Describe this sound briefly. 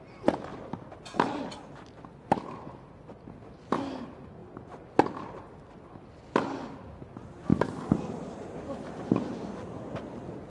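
Tennis rally.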